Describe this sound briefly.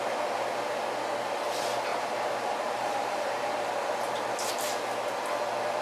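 Steady whir of an electric fan, such as a kitchen exhaust fan, with a low hum underneath.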